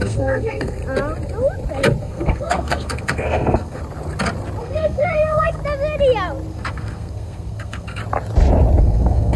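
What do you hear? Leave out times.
Children's voices calling and shouting.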